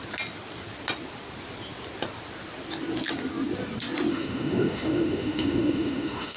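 A few scattered, sharp clicks, about six spread unevenly over several seconds, over a faint background.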